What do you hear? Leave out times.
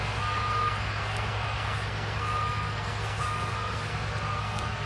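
New Holland combine harvester running steadily at work, a low, even drone.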